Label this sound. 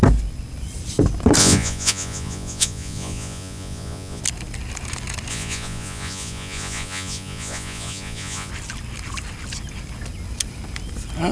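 stick thumping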